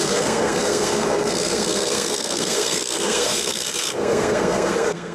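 Thompson bowl gouge cutting the outside of a spalted oak bowl spinning on a Nova wood lathe: a steady, rough shearing hiss over the lathe's hum. The cut stops suddenly about five seconds in, leaving the lathe running.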